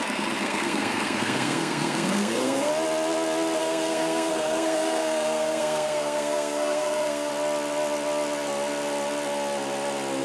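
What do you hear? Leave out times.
Enya 46-4C four-stroke glow engine running on a test stand with a propeller, its bearings sounding bad.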